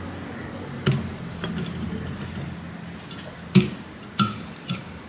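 Scattered light clicks and taps of plastic and small tools being handled as a replacement cooling fan is fitted into a graphics card's fan shroud. The sharpest tap comes about three and a half seconds in, followed by a few lighter clicks.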